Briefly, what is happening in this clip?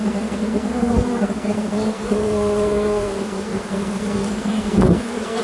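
Close-up of a honeybee swarm buzzing as it streams into a hive at the entrance: a steady low hum with the wavering pitches of single bees flying past. A few short, sharp taps stand out.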